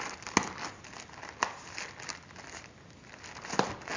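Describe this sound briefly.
Plastic mailer bag crinkling as it is handled and cut open with scissors.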